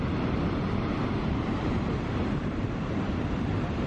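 Steady, loud rush of water from Niagara's Horseshoe Falls plunging into the gorge. It cuts off suddenly about four seconds in.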